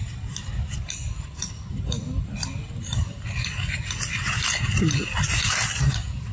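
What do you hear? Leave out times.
Dry leaves and twigs crackling and rustling.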